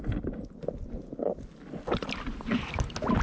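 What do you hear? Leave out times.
Shallow stream water sloshing and splashing as a rubber-gloved hand reaches in and lifts out a stone, with scattered sharp clicks and knocks.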